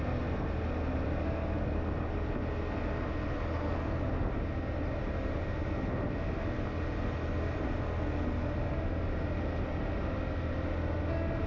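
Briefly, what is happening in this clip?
Steady engine and road noise from a motorbike riding along a highway, a continuous low drone with no change through the stretch.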